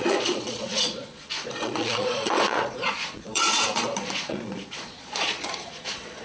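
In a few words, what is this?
dishes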